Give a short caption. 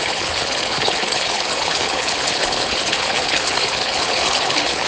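Hot pot broth boiling hard in an electric pan: a steady bubbling hiss with many small pops.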